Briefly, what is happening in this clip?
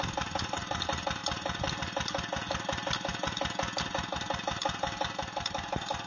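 25 hp Petter diesel engine running steadily with a rapid, even knocking beat, driving a tube-well water pump through a flat belt.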